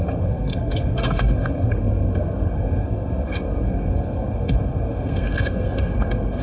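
Plastic car hooks clicking and rattling against the passenger seat's headrest posts as they are adjusted, a few sharp clicks (the loudest about one and a half seconds in, two more past the middle) over a low steady rumble.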